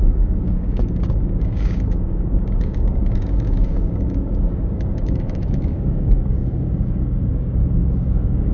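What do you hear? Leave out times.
Pickup truck driving, a steady low engine and road rumble.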